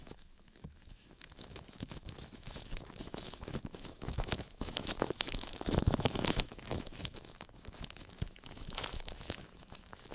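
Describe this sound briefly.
Rubber gloves rubbing against the silicone ears of a binaural microphone, heard very close: a dense crackling, squeaky friction.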